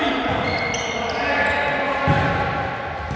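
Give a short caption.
A futsal ball kicked and played on a sports-hall floor.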